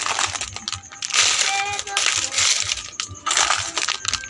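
Plastic-wrapped packs and small cardboard boxes of store goods rustling and knocking together as they are handled in a cardboard carton, in several short bursts.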